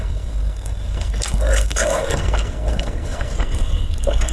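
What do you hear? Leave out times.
Close-miked hand mixing rice into curry on a plate: wet squishing of the rice and sauce, with fingertips clicking and scraping against the plate in an irregular run of small sounds. Mouth chewing sounds mixed in.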